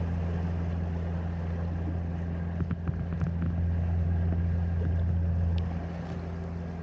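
A sailboat under power: its engine drones steadily and low, with the wash of water and wind over it. The drone drops a little in level about five and a half seconds in, and a few light clicks come about two and a half seconds in.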